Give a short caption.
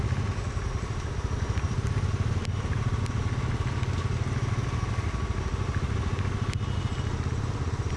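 Motorcycle engine running steadily at low speed on a rough, wet gravel road, with wind and road noise on the bike-mounted camera's microphone and scattered clicks of loose stones.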